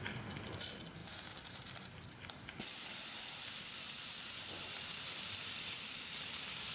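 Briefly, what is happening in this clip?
Two live-steam Gauge 1 Aster BR 86 model tank locomotives.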